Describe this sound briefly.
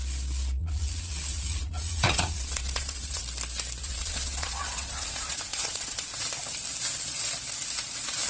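Yang Chow fried rice sizzling steadily in a nonstick wok as it is stirred and tossed with a spatula.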